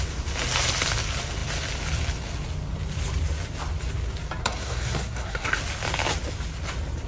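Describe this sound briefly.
Plastic packaging rustling and crinkling as a parcel wrapped in black plastic is unwrapped, with a few short clicks and taps as a small cardboard box is pulled out and handled.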